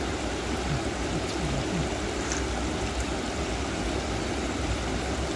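Water rushing steadily through a concrete weir spillway, an even rush of noise.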